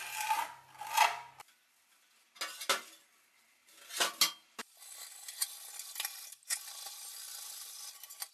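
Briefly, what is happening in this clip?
Metal clanking and knocking as a rusty corn axe blade is handled after its electrolysis bath.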